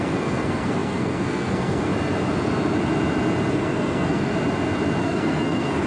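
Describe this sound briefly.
Steady cabin noise inside a Boeing 747-400 airliner.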